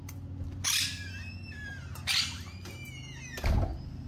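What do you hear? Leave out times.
Monk parakeet splashing in a shallow stainless-steel bowl of water.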